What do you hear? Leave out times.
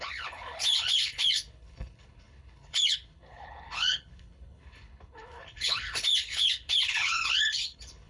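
Indian ringneck parakeets squawking and chattering in loud, shrill bursts with short pauses between them.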